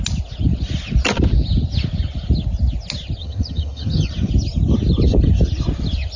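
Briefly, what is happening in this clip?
Small birds chirping in the background over an uneven low rumble.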